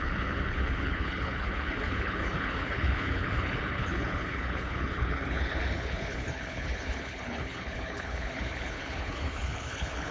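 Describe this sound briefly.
Steady low engine rumble mixed with wind noise on the microphone, unbroken throughout.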